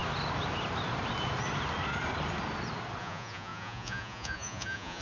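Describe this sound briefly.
Nokia mobile phone keypad beeping as a number is keyed in.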